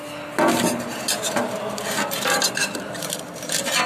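Metal parts of a microwave oven being handled, giving sharp clinks and knocks: a loud one about half a second in, another about two and a half seconds in, and lighter clicks between.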